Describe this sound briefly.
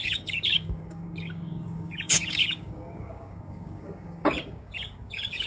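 Budgerigars chattering.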